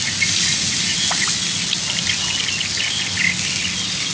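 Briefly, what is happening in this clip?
Steady sizzling hiss with scattered crackles from beef cooking on a hot stone slab over a wood fire, with birds chirping now and then.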